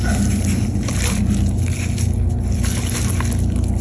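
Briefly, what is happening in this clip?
Gloved hand kneading salmon roe in a plastic bucket to work the cure and dye through the eggs: soft, irregular wet handling sounds over a steady low hum.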